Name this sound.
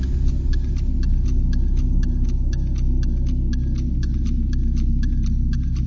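truck exhaust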